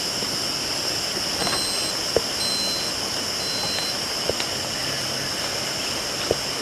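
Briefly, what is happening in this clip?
Forest ambience.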